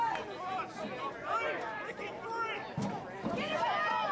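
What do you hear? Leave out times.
Spectators' voices: people talking and calling out, with several voices overlapping.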